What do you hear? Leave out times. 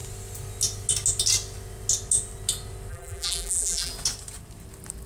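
Wire spider skimmer clinking and scraping against a stainless steel wok as fried pempek balls are lifted out of the hot oil, in a run of quick metallic clicks.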